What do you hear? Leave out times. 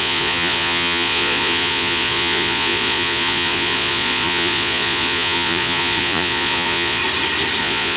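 Large sawmill band saw running and ripping merbau hardwood planks: a loud, steady hiss of sawing and machinery with a few held tones, without a break.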